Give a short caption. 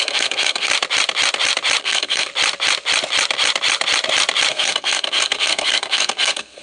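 Airsoft electric rifle firing on full auto: two short bursts of rapid clicking shots.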